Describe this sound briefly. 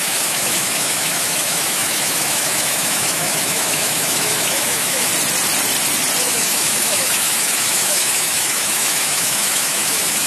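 Heavy rain pouring onto a waterlogged street, a steady, even hiss.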